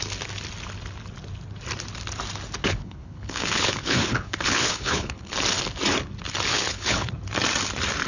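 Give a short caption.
Foam-bead slime (floam) being poked, squeezed and stretched by hand, the tiny foam beads crunching and crinkling in repeated squeezes.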